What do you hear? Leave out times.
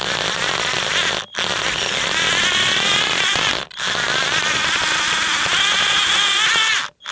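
Small electric motors and gearbox of a Tamiya tracked tank chassis whining as it drives, sped up to double speed.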